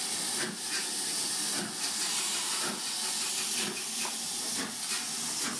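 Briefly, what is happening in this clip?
Steam locomotive LMS Princess Coronation 4-6-2 No. 6233 'Duchess of Sutherland' pulling slowly away: a steady hiss of steam from around the cylinders.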